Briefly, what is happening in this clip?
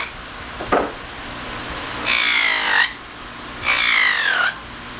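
Bench buffer (bench grinder with a buffing wheel) running with a steady motor hum, while a polishing compound bar and the steel knife blade are pressed against the spinning wheel in repeated scraping passes.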